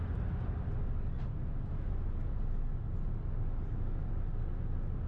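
Steady low rumble of a Thames Clipper catamaran river bus under way, its engines and hull noise heard from inside the passenger cabin.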